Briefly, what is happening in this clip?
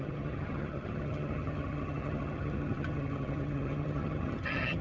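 IVECO truck's diesel engine running steadily under way, heard from inside the cab, with road noise.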